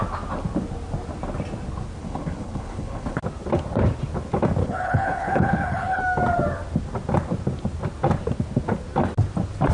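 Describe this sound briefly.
Bread dough being kneaded by hand in a large aluminium bowl.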